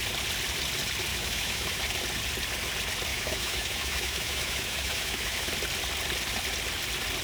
Running stream water, Psohlavců, Praha, Czechia - Running stream water, a plane and passing traffic
Praha, Česko